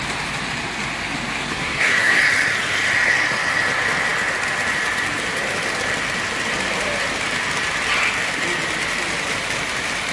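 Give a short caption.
Model railway freight train rolling past on the track: a steady rattle and clatter of the wagons' wheels on the rails.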